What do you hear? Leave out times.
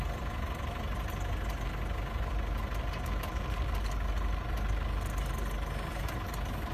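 Steady low rumble of engine and road noise heard from inside a moving vehicle.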